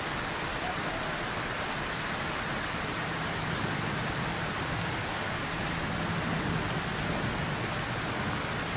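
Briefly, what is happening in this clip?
Steady rain falling, an even hiss of drops on a surface with no let-up.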